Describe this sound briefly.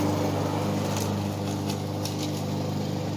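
Lawn mower engine running steadily while cutting grass, easing off slightly as the mower moves away.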